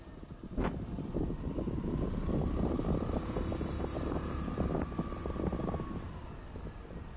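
Wind buffeting the microphone over the low drone of a motorbike being ridden along a road, with a sharp click about half a second in.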